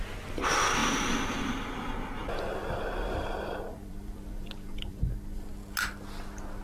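A long, breathy drag and exhale of cigarette smoke. About halfway through, a steady low hum comes in, and near the end there is one sharp click.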